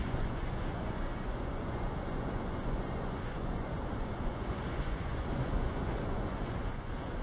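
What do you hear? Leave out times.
Airflow rushing over a hang glider's wing-mounted camera microphone in flight.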